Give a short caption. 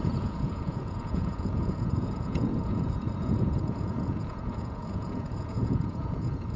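Low, steady rumble of road vibration and wind buffeting on a handlebar-mounted GoPro camera on a bicycle riding on asphalt.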